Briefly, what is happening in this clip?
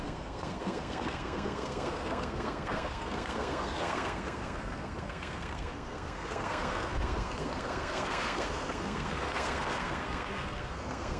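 Small sea waves lapping and washing over stones and sand at the shoreline, with wind buffeting the microphone as a low rumble.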